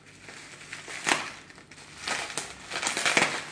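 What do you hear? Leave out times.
Bubble wrap crinkling and crackling as hands unwrap a small circuit board. The crackles come irregularly.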